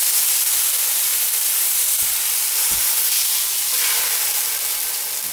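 A tortilla dipped in red enchilada sauce sizzles in a hot frying pan. The sizzle is loudest at first and slowly dies down.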